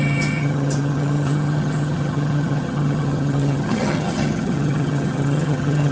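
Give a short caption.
Diesel engine of a single-deck Go-Ahead London bus running steadily at idle, heard from inside the passenger saloon; the bus is said to have a burst exhaust.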